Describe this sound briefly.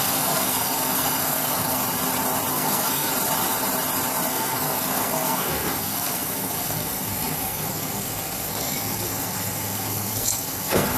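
Crankshaft grinding machine running: the grinding wheel works a Suzuki Swift crankshaft journal under flowing coolant, a steady machine hum with a hiss of coolant and grinding.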